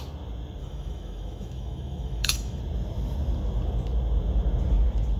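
Two sharp clicks of small plastic phone parts being pried with tweezers, one just after the start and a louder one about two and a half seconds in, over a steady low rumble.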